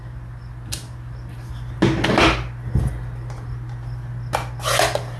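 Handling of stamping supplies, an acrylic stamp block and a plastic ink pad, on a craft desk: scattered light clicks, taps and knocks as they are pressed, lifted and set down. The clicks bunch about two seconds in and again about five seconds in, over a low steady hum.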